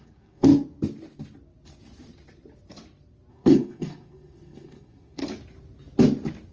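Plastic water bottle flipped and landing on a carpeted floor, three times about two and a half seconds apart: each landing is a sharp knock followed by a weaker bounce or two as the bottle fails to stand.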